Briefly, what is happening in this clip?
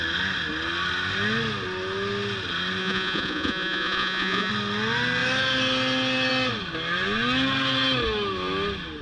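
Snowmobile engine revving up and down over and over as the throttle is opened and eased, heard from the rider's seat while riding.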